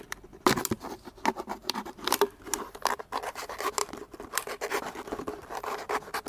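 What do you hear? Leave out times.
Scissors cutting through a thin plastic water bottle.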